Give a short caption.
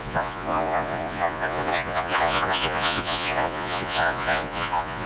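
Puppies scrambling and snuffling in grass right by the microphone: many short scuffs and rustles.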